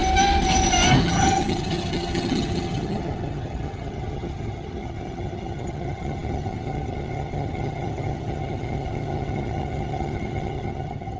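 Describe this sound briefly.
Heritage mixed train hauled by a diesel locomotive running past: a loud, steady rumble of engine and wheels on the rails.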